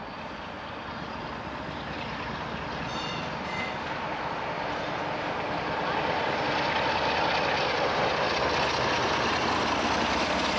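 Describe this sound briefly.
Class 47 diesel-electric locomotive's twelve-cylinder Sulzer engine working as it hauls a train of coaches towards and past the listener, growing steadily louder as it comes close.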